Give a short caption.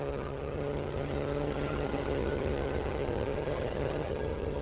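TÜMOSAN 6065 tractor's diesel engine running steadily at road speed, about 37 km/h, heard from inside the cab.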